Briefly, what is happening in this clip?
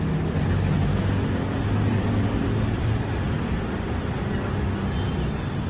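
Road traffic at a city intersection: vehicle engines running and tyres on the road.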